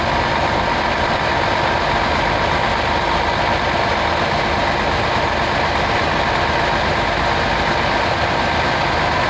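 A crane's engine running steadily as it lowers a suspended load, a constant drone with a few steady tones over it.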